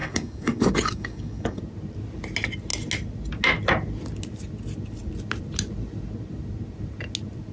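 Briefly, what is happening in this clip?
Scattered small plastic clicks and light knocks as lip gloss tubes are handled, uncapped and set down, with a few soft scrapes in between.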